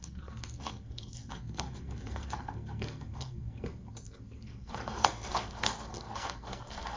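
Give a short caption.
A person chewing and crunching French fries with the mouth close to the microphone: faint, irregular runs of small crunches and wet mouth sounds with short pauses between mouthfuls.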